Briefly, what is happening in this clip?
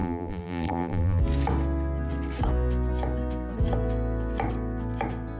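Chef's knife dicing red bell pepper on a wooden end-grain cutting board.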